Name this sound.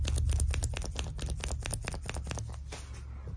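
spray bottle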